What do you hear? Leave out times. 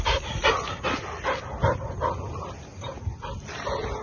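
A dog panting faintly and rapidly, with scuffing steps on a dirt track.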